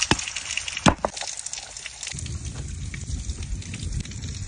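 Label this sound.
knife chopping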